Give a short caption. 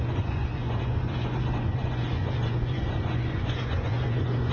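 Tracked armoured personnel carriers driving on a dirt track: a loud, steady, deep engine drone with faint clanking of the tracks.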